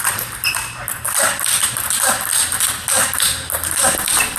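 Table tennis balls struck back and forth by several pairs rallying at once: a quick, irregular, overlapping patter of sharp clicks as balls hit rubber paddles and bounce on the tables.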